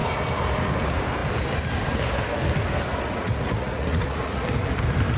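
A basketball being dribbled on a hardwood gym floor, with sneakers squeaking in short high chirps as players run and cut.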